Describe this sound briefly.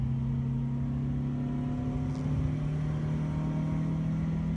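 Opel Manta 2.0 GSi four-cylinder engine under hard acceleration, heard from inside the cabin.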